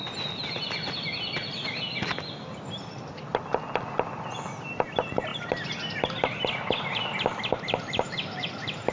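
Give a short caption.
Turkey hen yelping.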